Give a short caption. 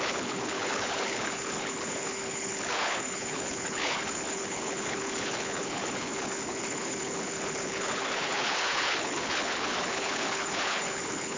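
Loud, steady drone of a Multiplex EasyStar RC plane's electric motor and propeller in flight, holding one pitch with a high thin whine above it, heard from a camera strapped to the plane's belly, with heavy wind rush over the microphone.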